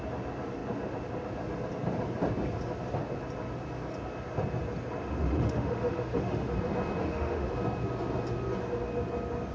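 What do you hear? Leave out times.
Seibu 2000 series electric train (set 2085F) running, its motor and gear whine falling slowly in pitch as the train slows, over a steady rumble of wheels on rail.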